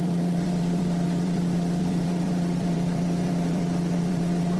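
Aircraft engine droning steadily inside the cabin during low flight, a constant hum with one strong low tone.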